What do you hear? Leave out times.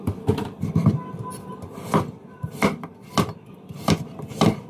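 Steel cleaver chopping peeled pumpkin into bite-size cubes on a wooden cutting board.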